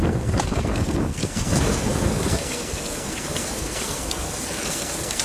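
Wind buffeting the microphone of a camera riding along in a bicycle lane, a rough rumbling rush that is heaviest in the first half, with scattered light clicks and rattles from the bikes. There is no motor-traffic noise.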